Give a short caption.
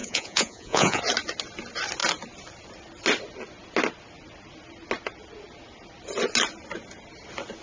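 Side cutters snipping through the wires of a twin-core power-supply lead. There are several sharp, irregularly spaced snaps with quiet cable handling between them.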